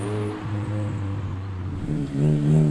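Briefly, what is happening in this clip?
Ford Fiesta ST Mk7's turbocharged 1.6 EcoBoost four-cylinder revved again and again through its side-exit exhaust, with sharp pops and crackles on each lift-off. Later the engine note sweeps up and down as the car drives past.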